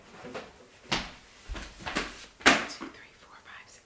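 Only speech: a woman quietly counting aloud, a number at a time.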